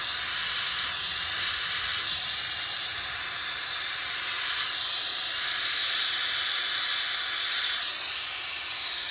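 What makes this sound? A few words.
gas torch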